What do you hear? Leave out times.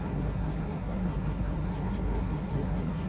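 Volvo heavy-haulage truck's diesel engine idling steadily, a constant low hum that neither rises nor falls.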